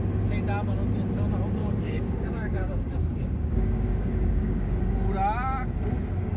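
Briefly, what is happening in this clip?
Truck engine droning steadily, heard from inside the cab while driving, with road and tyre noise. A wavering voice-like sound comes and goes over it a few times.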